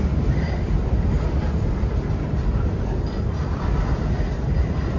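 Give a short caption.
Freight train's hopper cars rolling past at steady speed: a continuous heavy rumble of wheels on rail.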